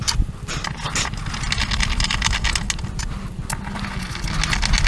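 Screws being turned in by hand with a screwdriver, through an aluminium table fitting into a pre-drilled bamboo tabletop: irregular small clicks and scrapes, coming thicker near the end.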